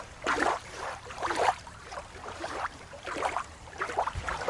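Shallow water lapping and sloshing over a pebbly shoreline, in a run of soft, irregular swishes.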